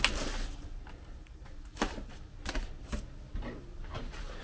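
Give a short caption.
Plastic DVD and game cases clicking and clacking in irregular taps as they are picked up and shuffled on a wire closet shelf.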